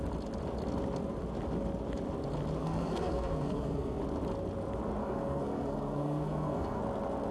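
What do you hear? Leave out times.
Mitsubishi Lancer Evolution X engine and tyre noise heard inside the cabin while the car is driven on a snow-covered track, with a continuous rumble and an engine note that rises and falls.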